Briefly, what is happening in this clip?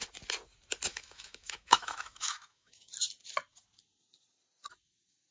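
Plastic containers being handled and opened: sharp clicks.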